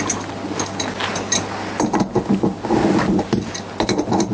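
Metal clinking and clicking of an adjustable wrench and chrome fittings as a feed water adapter is tightened onto a sink's inlet valve, a series of short sharp clicks over a steady low hum.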